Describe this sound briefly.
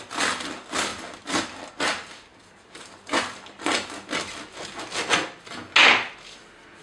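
Serrated bread knife sawing through the crisp crust of a sourdough loaf.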